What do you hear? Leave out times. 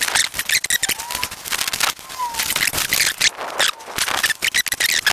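Self-adhesive expanding foam sealing strip being unrolled, peeled from its backing and pressed onto an aluminium panel: dense crackling and rapid sticky clicks.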